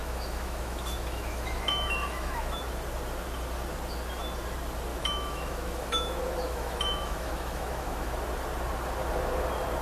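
Wind chimes ringing sparsely: scattered single clear notes that die away quickly, several over a few seconds, over a steady low hum.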